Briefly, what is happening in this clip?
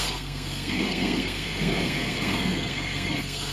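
Car engine running, heard from inside the cabin as a steady low hum under a shifting hiss of cabin noise.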